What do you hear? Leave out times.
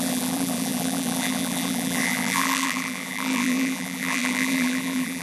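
Electric scroll saw running, its reciprocating blade cutting a block of mulberry wood with a steady hum and a rasping cut. The cutting noise drops briefly a few times as the work is eased off the blade and turned.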